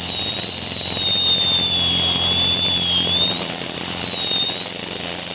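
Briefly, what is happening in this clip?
Single-rotor FPV drone's brushless motor whining in flight, heard from on board.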